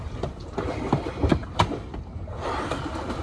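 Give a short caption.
Scattered knocks and scuffs from a person doing burpees, hands and push-up handles meeting a concrete patio, over a steady background hiss.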